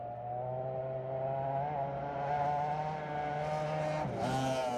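2.5-litre racing outboard on a tunnel-hull race boat running flat out with a steady high engine note. About four seconds in the note briefly dips and picks up again as the boat passes close, with a hiss of spray.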